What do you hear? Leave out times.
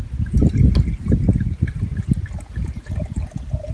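Red wine poured from a bottle into a large Burgundy wine glass in a long, continuous stream.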